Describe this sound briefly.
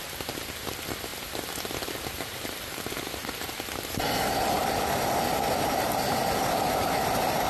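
Steady rain falling on wet leaves and ground.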